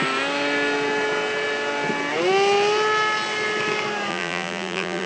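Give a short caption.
An RC airplane's motor and propeller whining overhead, faint, its pitch dropping and climbing several times as the throttle changes.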